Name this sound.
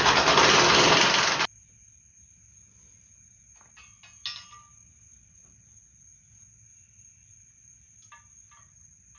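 impact wrench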